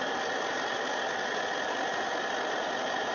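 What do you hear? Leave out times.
A small forge running with a steady rushing noise, with a hum in it, while a steel bar heats in the fire.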